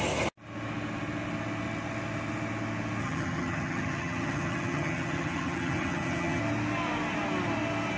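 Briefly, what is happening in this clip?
SHANTUI crawler bulldozer's diesel engine running as it works a pile of soil.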